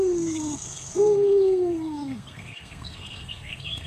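Two long hoots about a second apart, each jumping up in pitch and then sliding slowly down, with small birds chirping and trilling in the background.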